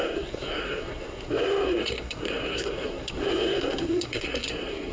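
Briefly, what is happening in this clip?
A rock climber moving up a limestone face: metal climbing gear (carabiners and quickdraws on the harness) clinks and scrapes against the rock in scattered sharp clicks.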